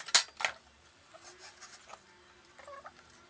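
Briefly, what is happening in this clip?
Irregular knocks and clatter of plywood pieces and hand tools being handled and set down on a wooden workbench.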